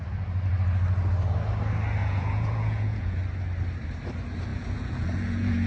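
Cars passing on a slushy, snow-covered road: tyre hiss on the wet surface swells about two seconds in and again near the end, over a steady low engine hum.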